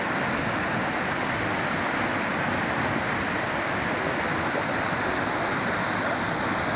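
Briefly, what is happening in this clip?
A muddy, flood-swollen river rushing over rocky rapids in a steady, even rush of water.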